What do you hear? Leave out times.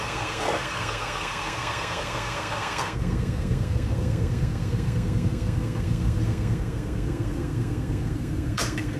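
Electric kettle heating water.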